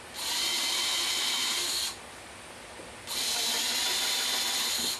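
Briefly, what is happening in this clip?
A few sharp clicks and knocks of tools being handled on the workbench.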